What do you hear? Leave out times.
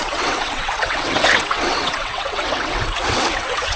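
Shallow, rocky creek water trickling over stones.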